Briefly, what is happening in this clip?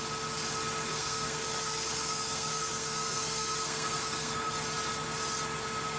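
Wood lathe running steadily, its motor giving a constant hum and whine, with a high hiss from the spinning wooden acorn box being worked by hand and turning gouge.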